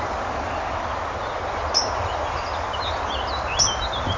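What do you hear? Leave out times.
Outdoor ambience.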